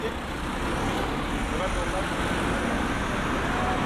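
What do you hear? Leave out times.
City street traffic: road vehicles running past.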